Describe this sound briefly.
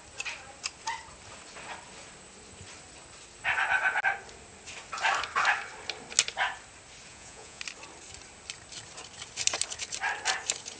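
Clicks and taps of the parts of a disassembled plastic toy M16 being handled and fitted by hand.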